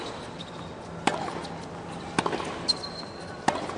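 Tennis ball being struck by rackets and bouncing on a hard court during a rally: four sharp knocks about a second and a quarter apart.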